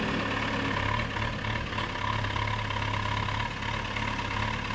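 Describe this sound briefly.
Loadall telehandler's diesel engine running steadily at low revs, with a steady higher whine over its hum.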